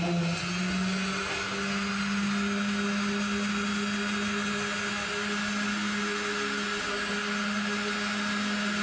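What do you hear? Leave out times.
Rotary tool mounted in a drill-press stand running at a steady high speed while a brass motif is worked against its bit.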